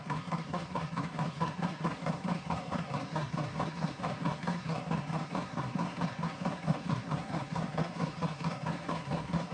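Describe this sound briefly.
1967 Kenner Jet Action Easy Wash toy dishwasher running at full speed on faucet water pressure: water jets spray inside the plastic dome and spin the dish rack.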